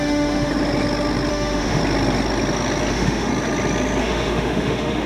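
Passenger train running along the track, heard from on board a moving coach: a steady loud rumble and rail noise with a faint high whine that slowly rises. It cuts off abruptly near the end.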